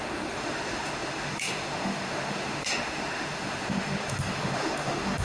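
Plastic glue stick being handled: two sharp clicks a little over a second apart, then soft knocks and small ticks of hands and stick against a plastic tabletop.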